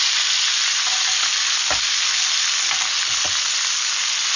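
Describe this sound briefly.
Pork chops sizzling steadily in a hot grill pan, with a few light knocks of tongs against the pan as the meat is turned.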